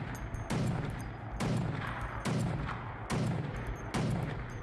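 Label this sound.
rifle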